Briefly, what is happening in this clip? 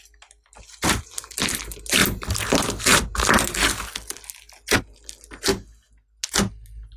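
Hands kneading, pressing and stretching a large mass of glossy slime mixed with foam beads, giving runs of sticky crackling, squishing and sharp popping clicks.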